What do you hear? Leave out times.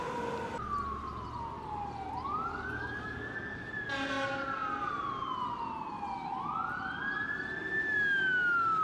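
Fire truck's mechanical Q siren wound up again and again, each time rising quickly to a high wail and falling slowly, in a steady repeating cycle.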